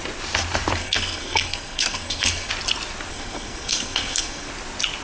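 Close-miked eating: chewing fried food and rice, with irregular wet clicks and smacks of the mouth and chopsticks tapping in a paper bowl.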